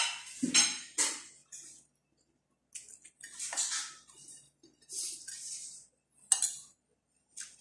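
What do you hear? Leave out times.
Metal spoon and fork scraping and clinking against a paper plate as food is mixed and scooped up, in irregular strokes.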